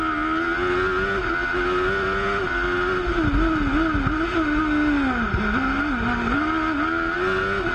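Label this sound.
race car engine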